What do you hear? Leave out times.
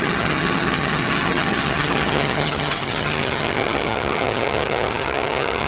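High-speed steam-hauled passenger train: carriages rush past with loud wheel and rail noise, which cuts off suddenly.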